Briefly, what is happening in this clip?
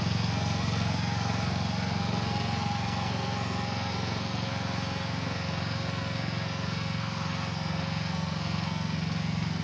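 AGT Industrial LH12R 1-ton mini excavator's small engine idling steadily.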